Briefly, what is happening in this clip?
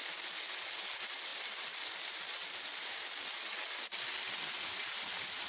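Waterfall: thin streams of water falling and splashing over mossy limestone rock, a steady high hissing rush.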